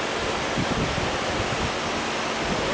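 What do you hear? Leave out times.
Steady rush of aquarium water churning and bubbling at the surface, with occasional soft low thumps.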